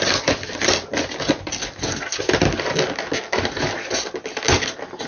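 Small cosmetic packaging being handled and opened by hand: scattered crinkling, rustling and light clicks, with one sharp click about four and a half seconds in.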